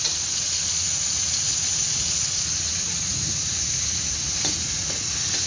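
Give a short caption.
Onions and green chillies in oil and wet masala sizzling steadily in a kadhai, stirred with a perforated steel ladle that gives a few brief clicks against the pan.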